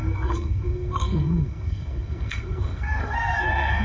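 A rooster crowing, with a single sharp click about two and a half seconds in.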